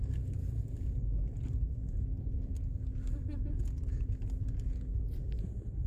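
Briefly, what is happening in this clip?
Car cabin noise while driving.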